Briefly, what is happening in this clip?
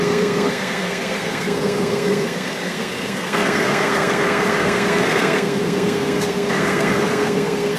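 TIG welder running a continuous weld bead on a stainless steel exhaust pipe: a steady electric buzz that stops and restarts several times as the arc is broken and struck again.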